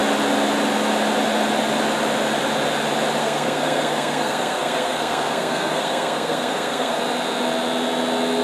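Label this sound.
blower motor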